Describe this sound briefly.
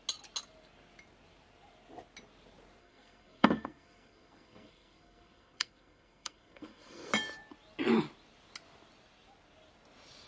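Chopsticks clinking against a ceramic rice bowl while eating, in scattered sharp clinks.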